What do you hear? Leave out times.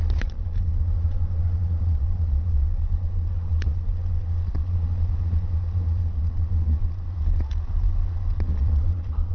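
Light-rail trolley car running along its track, heard from inside the car.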